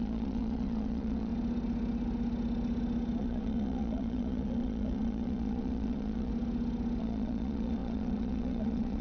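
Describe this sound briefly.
A vehicle engine idling steadily, with an even, unchanging drone.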